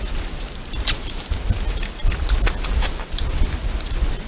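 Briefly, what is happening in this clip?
Small irregular clicks and rustles from a red fox vixen and her cub moving at the den mouth, over a low steady rumble.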